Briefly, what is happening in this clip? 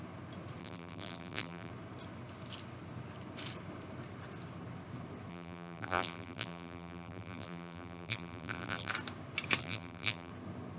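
Plastic Lego pieces being handled and pressed together.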